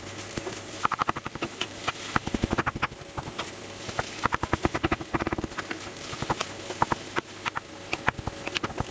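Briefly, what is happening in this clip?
Wooden spatula knocking and scraping against a frying pan in many quick, irregular strokes as it chops a thick mass of boiled semolina into crumbs for semolina migas.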